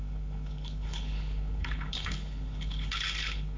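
Small plastic LEGO bricks clicking and clattering as they are handled and pressed together, in three short clatters about a second apart, over a steady low hum.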